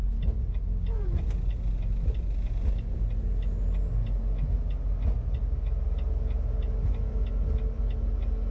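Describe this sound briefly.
Semi truck cab interior while driving: a steady, loud, low engine and road rumble.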